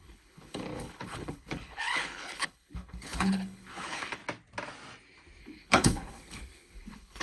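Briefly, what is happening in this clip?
Clicks and knocks of doors being handled in a small room, including a small refrigerator door being opened.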